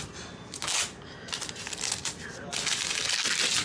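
A sheet of glitter adhesive vinyl crackling as it is handled, then crumpled up between the hands for about a second near the end.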